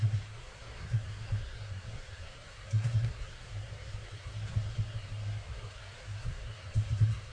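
Scattered light clicks of computer keyboard keys, a few seconds apart, over a low steady hum.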